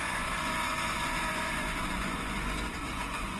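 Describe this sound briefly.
Dirt bike engine running steadily while riding a trail, its revs rising and falling.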